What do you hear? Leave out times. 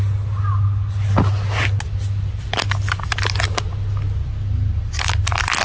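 Firewood being split by hand.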